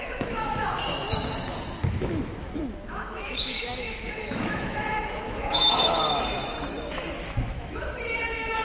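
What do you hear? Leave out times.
Basketball bouncing on a sports-hall floor during play, with players' and bench voices calling out and echoing in the large hall.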